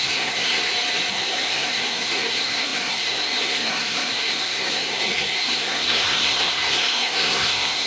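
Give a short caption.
Sawmill band saw running and ripping pine logs into boards: a steady, loud hiss of the blade cutting wood, with a constant tone underneath.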